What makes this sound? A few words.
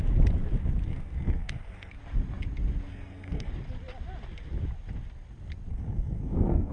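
wind noise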